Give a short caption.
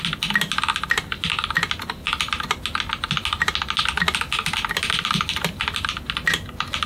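Fast typing on a mechanical keyboard with lubed Cherry MX Black linear switches, 60 g, on a brass plate in a KBDFans 5 Degree aluminium case with Gateron stabilizers: a dense run of keystrokes.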